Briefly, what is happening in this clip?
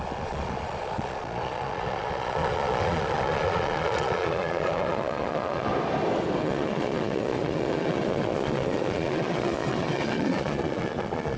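HŽ series 1142 electric locomotive hauling an express of passenger coaches passing at speed.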